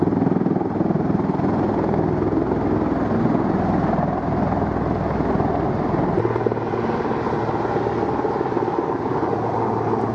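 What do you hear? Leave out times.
Bell-Boeing MV-22B Osprey tiltrotor flying low overhead in helicopter mode, proprotors tilted up: loud, steady rotor and turbine noise.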